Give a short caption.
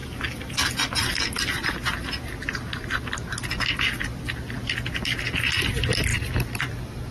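Cat eating dry kibble, faint irregular crunches as it chews.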